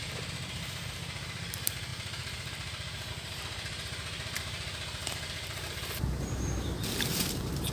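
A small engine running steadily at a low idle. About two-thirds of the way in, a louder, rougher low rumble takes over.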